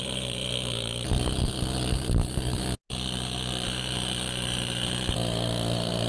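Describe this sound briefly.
Pneumatic needle scaler running against the steel armour of a tank, hammering off rust and old paint.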